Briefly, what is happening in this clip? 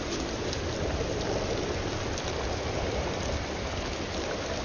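Waterfall: a steady rush of falling, splashing water that swells and eases gently, with fine droplet patter on top.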